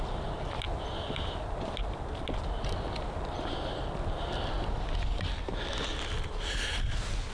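Footsteps crunching through dry fallen leaves and rail ballast at a walking pace, about two steps a second, over a loud low rumble on the microphone.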